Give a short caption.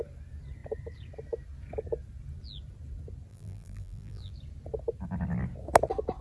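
Chickens clucking around the yard, with sheep bleating a few times and small birds chirping faintly.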